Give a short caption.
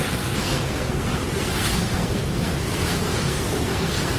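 Boat motors running low with water lapping and wind on the microphone.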